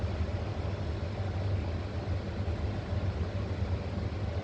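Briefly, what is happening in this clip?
A steady low machine hum with a rumbling, noisy wash above it.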